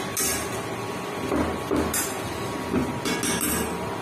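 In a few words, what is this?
spoon and pan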